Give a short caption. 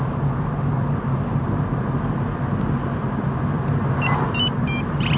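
Steady engine and road drone inside a moving car.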